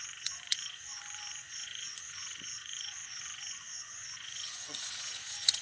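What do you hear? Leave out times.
Night chorus of frogs calling in a steady, fast, even pulsing.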